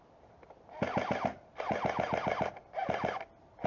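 Airsoft electric rifle firing five short full-auto bursts, its gearbox cycling at about ten shots a second.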